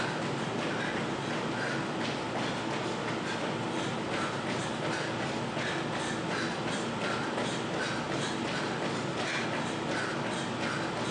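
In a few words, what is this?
footsteps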